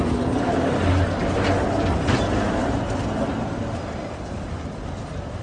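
Vintage A1-class electric tram rolling past on street rails, a low rumble of motors and wheels that swells and then fades as it moves away. A couple of sharp clanks come about one and a half seconds in.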